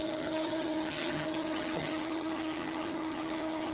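Aristo-Craft E8 large-scale model diesel locomotives running in reverse under power, a steady electric motor and gear whir with several constant pitches. A faint click about two seconds in.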